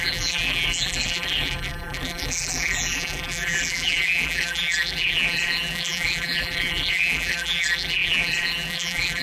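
Several birds chirping and calling in forest, with many short whistled notes that overlap, over a steady low rumble.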